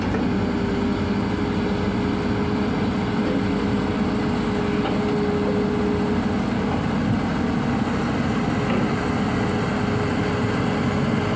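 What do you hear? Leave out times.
Hydraulic excavators' diesel engines running steadily as they dig.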